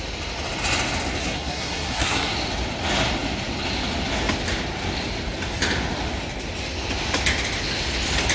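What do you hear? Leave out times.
Empty freight hopper wagons rolling past on the track.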